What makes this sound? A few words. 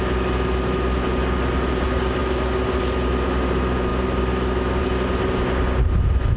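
fire truck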